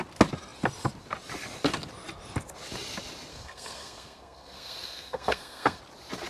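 Wooden polytunnel door being lifted off its frame and handled: a run of sharp wooden knocks and clatters, a pause, then more knocks, the loudest near the end.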